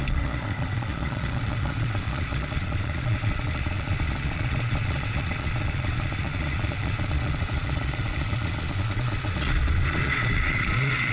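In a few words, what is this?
snowmobile engine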